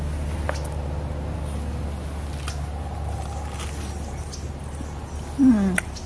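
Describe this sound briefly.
A woman eating a freshly peeled mandarin, with a few faint mouth and peel ticks over a steady low background hum.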